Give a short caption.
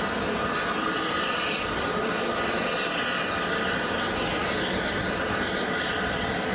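Steam locomotive at a station platform, a steady hiss and rumble with faint steady tones and no distinct exhaust beats.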